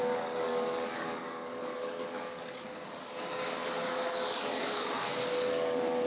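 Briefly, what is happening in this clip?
Mercury 40 hp two-stroke outboard motor running on a mini boat, its note holding a steady pitch with slight wavers.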